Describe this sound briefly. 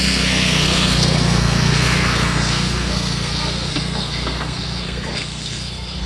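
Chickens clucking, many short falling calls throughout, over a steady low rumble.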